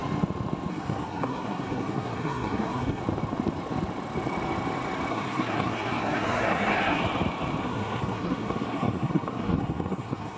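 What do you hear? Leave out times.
Motorcycle riding along a rough, wet road: the engine runs steadily under road and wind noise.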